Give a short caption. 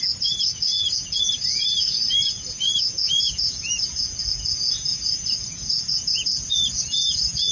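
Chorus of crickets and other insects, a steady high-pitched trill.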